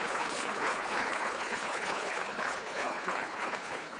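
A crowd applauding: dense, steady clapping that drops away right at the end.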